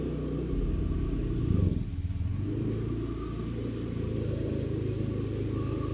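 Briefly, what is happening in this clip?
Steady low engine rumble of a slow-moving vehicle.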